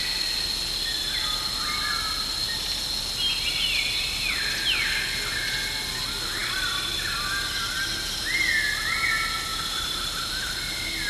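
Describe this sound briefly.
Birds calling in many short whistled notes, some gliding up or down, over a steady high insect drone.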